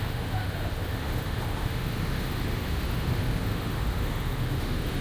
花蓮市果菜市場, 吉安鄉 Hualien County - Vegetable and fruit wholesale market
Vegetable and fruit wholesale market, traffic sounds
Binaural recordings
Ji’an Township, Hualien County, Taiwan